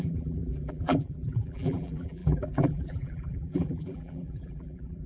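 Wind on the microphone as a steady low rumble, with choppy waves splashing and slapping against a small boat's hull every second or so; the loudest slap comes about a second in.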